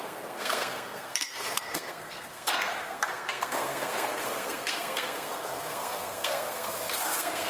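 Inline skate wheels rolling on concrete, with a sharp metallic ping about a second in as a skate strikes a curved metal hoop rail, ringing briefly. The rolling grows louder from about two seconds in.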